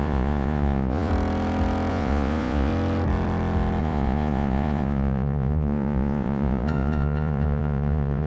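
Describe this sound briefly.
Harley-Davidson Iron 1200 Sportster's air-cooled V-twin running through a Cobra El Diablo 2-into-1 exhaust at highway cruising speed, with wind and road noise.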